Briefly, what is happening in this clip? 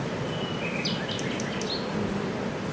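Outdoor woodland ambience: birds chirping over a patter of small ticks and clicks.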